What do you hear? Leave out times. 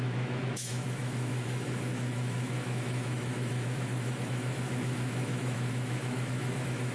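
Aerosol paint can sprayed by a robot arm.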